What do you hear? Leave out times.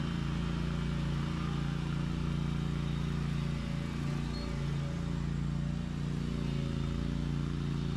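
Small gasoline engine of a walk-behind lawn machine running steadily at constant speed.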